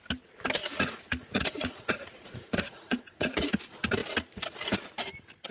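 Pickaxe hacking into hard red earth: irregular sharp knocks, about two to three a second, cutting off abruptly near the end.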